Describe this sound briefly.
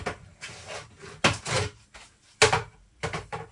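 Irregular clicks, taps and paper rustles of hands working with cardstock and cutting tools while small Christmas tree shapes are cut out.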